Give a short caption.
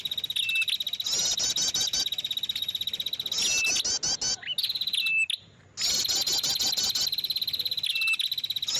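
Ashy tailorbird (prenjak kepala merah) lure recording: repeated bursts of rapid, high chirping trills over a steady high-pitched whine. The sound breaks off suddenly for a moment several times.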